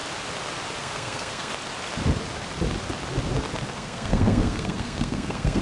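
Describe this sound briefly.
Steady heavy rain.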